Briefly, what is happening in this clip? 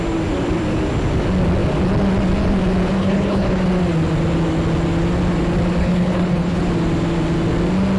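Small drone's electric motors and propellers humming steadily over a broad rushing hiss, loud at close range.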